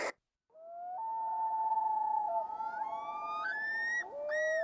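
Siren-like wail, opening with a brief burst of hiss. Several held tones then slide upward in steps, and near the end they break into a fast up-and-down warble.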